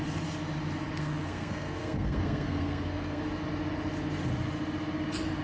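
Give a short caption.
A steady low machine hum.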